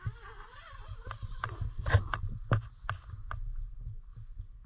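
Nylon tent door being unzipped and pulled open: rustling fabric and zipper with a run of sharp clicks, the loudest a little past two seconds in.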